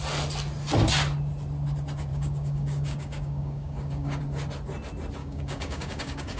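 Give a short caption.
Paintbrush bristles scratching and rubbing on oil-painted, gesso-primed canvas in many quick short strokes.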